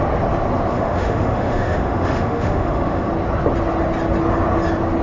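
Subway train running, heard from inside the passenger car: a steady low rumble with a steady hum that comes in about two seconds in.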